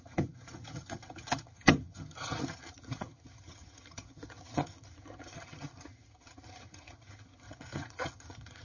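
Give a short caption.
Plastic refrigerator evaporator cover being handled and pushed into place: irregular knocks and clicks of plastic with rustling and scraping between them.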